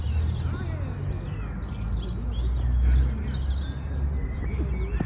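Wind rumbling on the microphone while small birds chirp and twitter, with a single sharp crack near the end.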